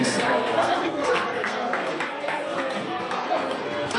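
Voices talking over one another in a large hall: crowd chatter, with no clear words.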